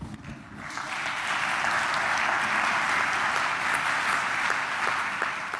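Audience applauding, building up over the first second and then holding steady with many overlapping claps.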